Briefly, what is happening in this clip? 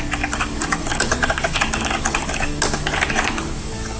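Typing on a computer keyboard: two quick runs of keystrokes.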